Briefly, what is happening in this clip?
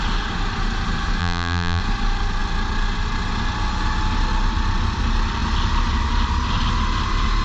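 Go-kart engine heard from the driver's helmet camera, running hard throughout.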